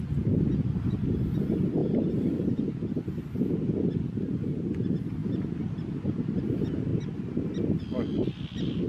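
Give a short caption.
Wind rumbling on the microphone.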